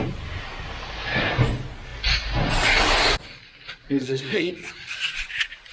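Rubbing and scraping noise of a caver moving over rock, clothing and gear brushing against stone, which drops away suddenly about halfway through; a short muffled voice follows about three and a half seconds in.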